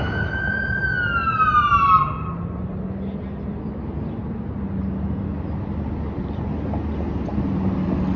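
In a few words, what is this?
fire truck siren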